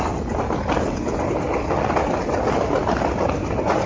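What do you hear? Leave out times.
Passenger train running at speed, heard from the open door of a coach: a steady rumble with continuous rattling clatter of the wheels over the track.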